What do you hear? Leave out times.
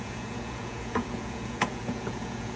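A wooden spoon stirring stir fry in a stainless steel pan, knocking against the pan a few times in short sharp taps, over the steady hum of a range hood fan.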